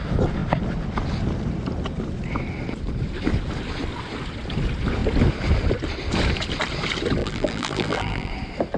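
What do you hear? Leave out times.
Wind buffeting the microphone over water noise from a small skiff under way, rising and falling in gusts.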